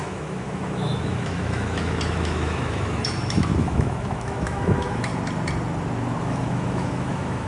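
Metal tools and parts clinking every second or so, over a steady low hum.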